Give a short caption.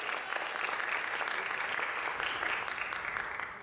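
Audience applauding.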